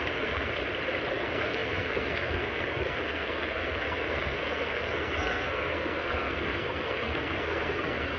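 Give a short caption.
Shallow creek water rushing steadily through a gap in a fence of stakes and branches, an even, unbroken rush.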